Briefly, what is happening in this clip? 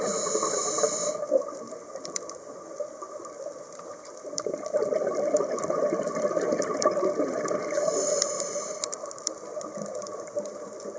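Scuba diver breathing through a regulator underwater.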